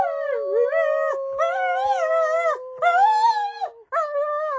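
A shepherd-type dog howling along with a person. A long, steady howled note runs under the dog's wavering howls, which break off and start again four times, each lasting about a second.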